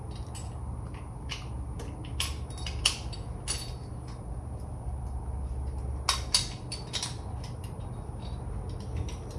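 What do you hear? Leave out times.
Small metal hand tools and parts clinking and clicking irregularly, many light knocks spread through the whole stretch, over a steady low hum.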